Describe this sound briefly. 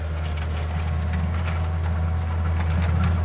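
Avant 7-series compact loader's engine running steadily with its front mower deck spinning, a wide hiss over the engine note.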